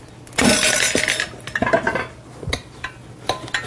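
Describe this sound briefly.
Metal tire spoons clinking and scraping against a spoked dirt-bike rim as they lever the rear tire's bead off, in a series of sharp clinks.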